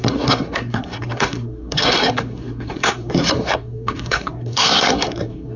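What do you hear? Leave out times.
Coins clinking inside a folded paper piggy bank as it is handled, with a string of sharp metallic clinks and a couple of short rattling stretches.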